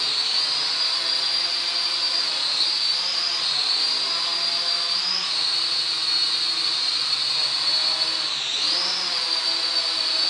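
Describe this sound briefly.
Zero-X Pulse mini quadcopter's motors and propellers whining steadily at a high pitch in flight, the pitch dipping briefly and recovering a few times.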